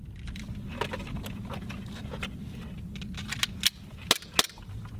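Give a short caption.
Airsoft guns firing.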